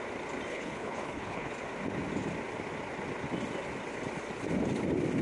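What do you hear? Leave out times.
Coach engines running steadily in a bus yard, with people talking nearby at times.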